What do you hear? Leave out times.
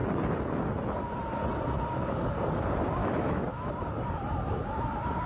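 Heavy wind buffeting the microphone of a motorbike rider on the move, mixed with the bike's running and road noise.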